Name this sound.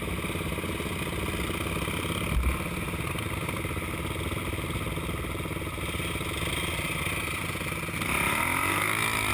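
motorcycle engine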